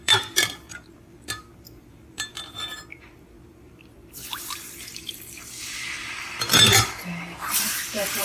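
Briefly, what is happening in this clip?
Wooden spoon stirring and scraping a browning butter-and-flour roux in a nonstick pan, with scattered knocks and clinks of the spoon against the pan.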